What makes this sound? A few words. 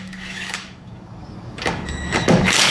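impact wrench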